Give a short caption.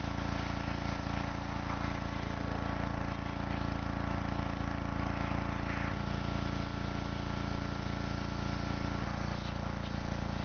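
Pressure washer running steadily: its motor and pump drone under the hiss of the spray as it blasts dirt and grease off a transmission case.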